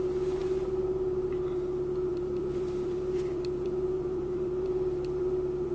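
Car engine idling steadily on a raised cold-start idle of a little over 1000 rpm, heard from inside the cabin as a steady hum.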